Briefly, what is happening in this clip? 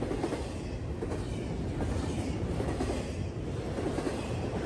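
Double-stack container freight train rolling past close by: a loud, steady rumble of steel wheels on rail with a running clickety-clack of wheel clicks.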